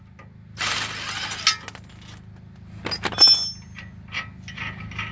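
A DeWalt cordless impact driver runs for about a second, spinning the nut on a long bolt used to press a rusted-on brake rotor off its hub. About three seconds in comes a short bright clinking of metal as the lug nuts on the rotor's studs are handled.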